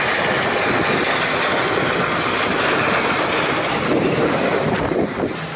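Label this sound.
combine harvester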